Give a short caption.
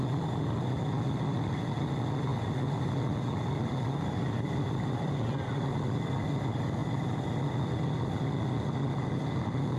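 High-velocity diesel burner with a compressed-air nozzle firing steadily into a small foundry: a continuous loud roar of the flame, with a thin steady whistle above it.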